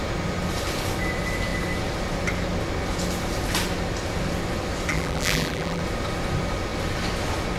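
Steady low hum of a ship's machinery under way, with a few sharp clicks and some short faint high beeps.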